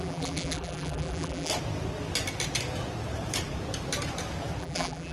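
Metal ladle clinking and scraping against a large cooking pot as a batch of cooked rice is stirred and mixed, in irregular sharp strokes over a steady low rumble.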